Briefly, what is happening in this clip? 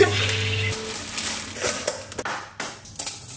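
Kitchen clatter.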